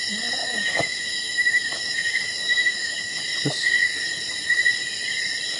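Night insects trilling steadily at a high pitch, the chorus pulsing without a break, with a couple of faint clicks.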